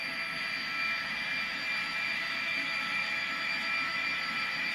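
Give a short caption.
A model train running: the locomotive's small electric motor whining and the coal hoppers rolling along the track, a steady whir with a few held tones.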